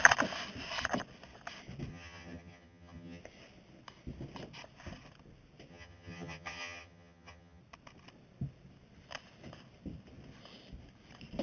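Handling noise from a moving handheld camera: rustling, loudest during the first second, then scattered light clicks and knocks.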